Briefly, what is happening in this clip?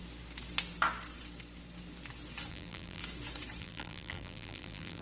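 Diced onion and pickles sizzling in a frying pan, with a silicone spatula scraping and clicking against the pan at irregular moments as they are stirred.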